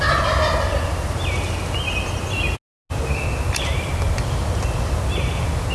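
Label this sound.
turkey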